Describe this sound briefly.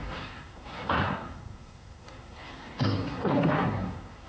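A series of five loud, sudden bangs, slams or thuds, each with a short echoing tail, in a bare hard-walled room.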